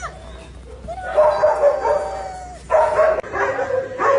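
A dog whining and yipping: several short, high-pitched cries with pauses between them.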